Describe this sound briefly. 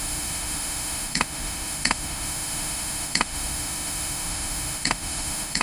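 Computer mouse clicking: seven sharp single clicks at irregular intervals, the last four close together.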